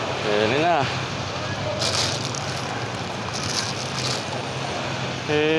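Street traffic noise with a steady low hum and two short hissing passes in the middle, with a brief voice about half a second in and another voice starting near the end.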